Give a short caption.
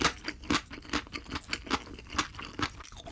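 Close-miked chewing of sushi.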